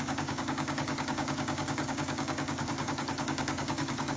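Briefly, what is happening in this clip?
ASR-33 Teletype paper-tape reader clattering rapidly and steadily as it reads a punched tape of Microsoft BASIC into the computer.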